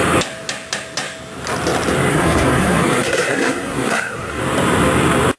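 Metal tongs knocking and scraping against the side of a stainless steel stockpot while stirring a stew, in irregular clusters of clicks and clanks.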